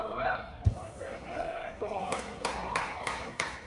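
Men's voices talking and calling out, with a single dull thump about a second in, then a quick run of about six sharp clicks or knocks through the second half.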